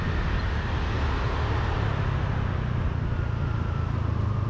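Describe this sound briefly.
Motorbike riding through city traffic: steady engine and road noise under a heavy low rumble, with faint engine pitch rising and falling a few times as the bike and nearby vehicles speed up and slow down.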